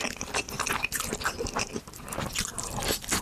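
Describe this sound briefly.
Close-miked mukbang eating: a woman slurping and chewing saucy noodles, with dense wet mouth clicks and smacks throughout.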